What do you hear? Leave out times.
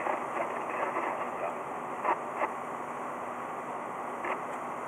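Steady road and engine noise inside a vehicle cruising on a freeway at about 93 km/h, picked up by the dashcam's microphone.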